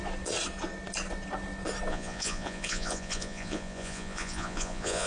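Close-miked eating sounds of octopus tentacles being chewed: irregular wet mouth smacks and clicks, with a steady low hum underneath.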